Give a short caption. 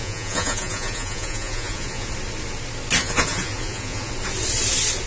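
Cats pawing at the nylon canopy of an open umbrella: a few sharp clicks and rustles.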